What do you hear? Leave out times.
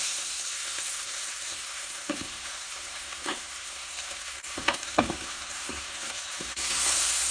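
Onions and vegetables sizzling faintly in oil in an enamelled cast-iron pot.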